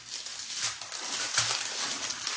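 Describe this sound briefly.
Small clear plastic bags of diamond-painting drills crinkling and rustling as hands sort and shuffle through them.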